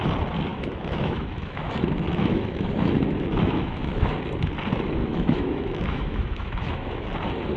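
Wheels of FR325 three-wheel inline skates rolling over rough asphalt, a steady gritty rumble that swells and fades with each skating push, with wind buffeting the microphone.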